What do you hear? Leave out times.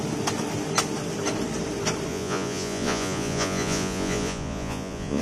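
Daikon radish washing machine running: its rotating roller brushes make a steady mechanical hum, with irregular knocks and clicks as radishes are fed in and tumble through.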